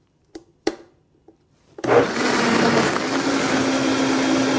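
Two light knocks as the blender lid is seated, then about two seconds in a Vitamix blender starts and runs steadily, blending milk, coffee, sliced bananas and ice into a smoothie; its motor hum steps up slightly about a second after starting.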